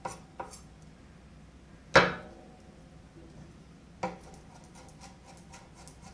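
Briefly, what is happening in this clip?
Chef's knife chopping garlic cloves on a small cutting board. First comes a run of separate knocks.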